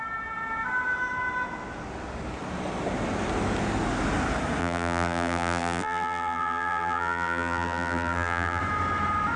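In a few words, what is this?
siren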